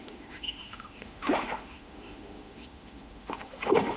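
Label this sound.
water splash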